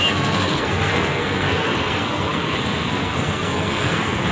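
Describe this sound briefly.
Steady road traffic noise from motorbikes, scooters, cars and auto-rickshaws running along a city road.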